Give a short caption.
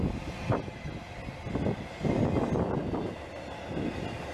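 Double-stack intermodal container train's well cars rolling past, the wheels and cars clattering in repeated surges over a steady rumble.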